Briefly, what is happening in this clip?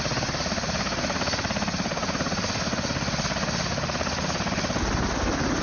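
MH-60S Sea Hawk helicopter running on the ground: a loud, steady rotor and turbine-engine noise that changes abruptly several times.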